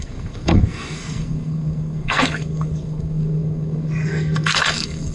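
Small water splashes and a knock around a canoe while a fishing lure is reeled in near the boat: a dull knock about half a second in, a short splash midway and a sharper, louder splash near the end. A faint steady hum sits underneath from early in.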